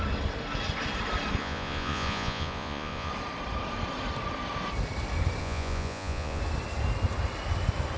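Airbus A330-300 airliner's jet engines arriving to land, running with a steady whine over low rumble and wind on the microphone. About halfway through, a higher whine takes over and slowly rises in pitch.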